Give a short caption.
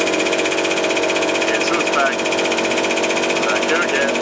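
Hydraulic press pump running steadily as the ram squeezes a wet sponge, a hum of several steady tones.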